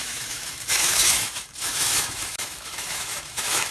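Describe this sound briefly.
Paper sandwich wrapper being unwrapped and crinkled by hand, in many irregular rustling bursts.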